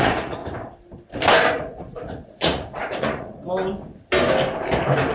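Table football (foosball) play: four hard knocks about a second apart as the ball is shot and struck by the rod figures and slams against the table, the loudest about one and a half seconds in, one of them the goal being scored.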